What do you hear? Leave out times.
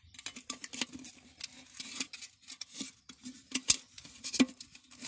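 Metal parts of a dismantled jet pump handled by hand: fingers scraping and tapping on the impeller seat, shaft and housing.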